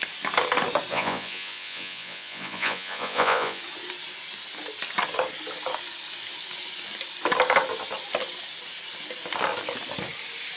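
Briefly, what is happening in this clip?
Kitchen tap turned on, water running steadily into the sink.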